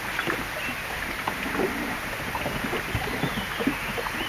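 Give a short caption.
Small waves lapping and slapping irregularly against the hull of a small fishing boat, over a steady rush of moving air and water, with a few short bird chirps now and then.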